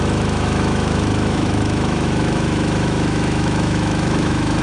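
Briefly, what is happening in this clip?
A 6.5 hp Predator single-cylinder four-stroke engine running steadily under load, driving a small boat across shallow floodwater.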